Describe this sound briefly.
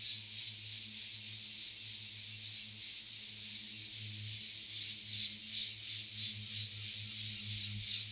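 Insect chorus in scrub forest: a dense, steady, high-pitched buzzing with a pulsing texture, over a faint low steady hum.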